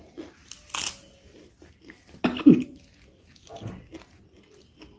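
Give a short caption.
Close-miked mouth sounds of a person chewing and crunching lumps of cooked fat.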